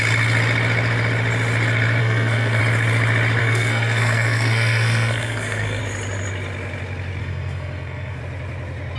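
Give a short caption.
Stick (arc) welding on a cracked steel truck axle housing: the arc crackles steadily over the constant drone of the welding machine.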